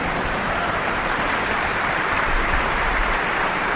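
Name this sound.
audience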